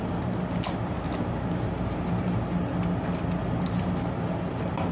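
Light handling noise of a smartphone being unwrapped from its plastic protective sleeve, with two sharp clicks, about half a second in and near the end, over a steady low room hum.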